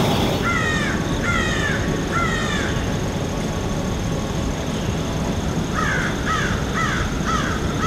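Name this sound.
crow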